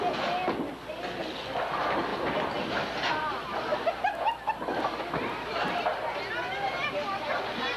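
Indistinct chatter of several people talking over one another, a steady background babble.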